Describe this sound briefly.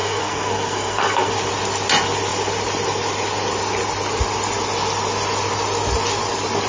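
Spring rolls deep-frying in hot oil in a karahi: a steady sizzling and bubbling, with a few sharp taps.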